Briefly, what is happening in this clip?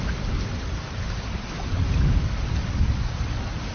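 Steady rush of the Bharathapuzha river in flood surging against and over a bridge deck.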